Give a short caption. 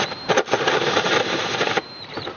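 DeWalt cordless drill cutting through a plastic airbox with a 4-inch bimetal hole saw.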